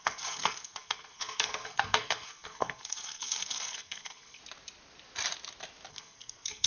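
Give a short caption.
Handling of a pouch and an out-the-front automatic knife: rustling and scraping, broken by a series of sharp clicks and snaps as the spring-driven blade is fired out and pulled back.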